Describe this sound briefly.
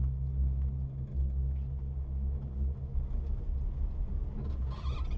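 Strong wind rumbling against a chairlift's closed bubble hood and the microphone, a loud, steady low rumble.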